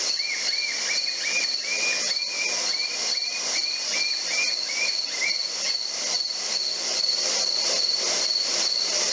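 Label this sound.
insects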